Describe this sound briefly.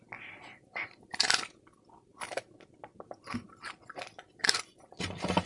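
Crisp deep-fried puri crackling as it is torn by hand, with crunchy bites and chewing in an irregular run, a few bites louder than the rest.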